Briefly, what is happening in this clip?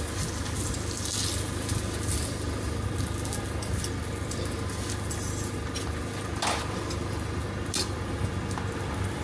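A thin roti pancake frying in oil in a wide flat pan, sizzling steadily, with a few sharp metal clinks as the turner strikes the pan. A steady low hum runs underneath.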